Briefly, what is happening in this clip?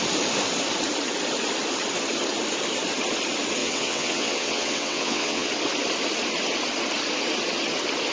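A rocky stream running steadily, a constant rush of water over stones.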